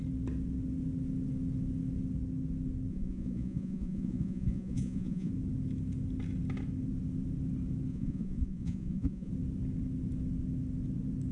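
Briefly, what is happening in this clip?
A steady low machine hum with a constant tone.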